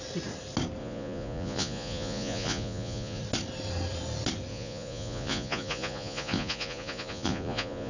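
Hand hammer striking a red-hot spring-steel cleaver blank on an anvil, sharp blows about once a second, with a quick run of lighter taps about five and a half to six and a half seconds in.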